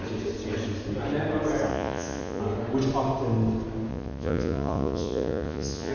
Soundscapes > Indoors
LNDN SOUNDS 010
Some snippets of talking recorded in an art gallery in central London. lots of overlapping echoing voices, mostly indiscernible. Unprocessed sound, captured with a Zoom H6
ambient, english, indoors, london